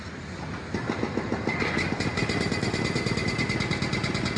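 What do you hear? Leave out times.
Tracked excavators working on a tram track bed.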